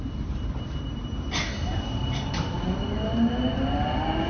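Sapporo Municipal Subway Namboku Line 5000-series train heard from inside the car as it pulls away: over a steady low rumble, the drive's whine comes in about two seconds in as several tones rising together in pitch, growing louder as the train gathers speed. Two short knocks sound about a second apart shortly before the whine begins.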